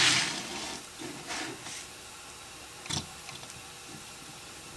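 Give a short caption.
Small plastic Lego pieces being handled and pressed together.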